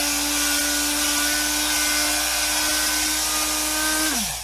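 Small handheld electric sander running with a steady whine, then switched off about four seconds in, its pitch falling as the motor spins down.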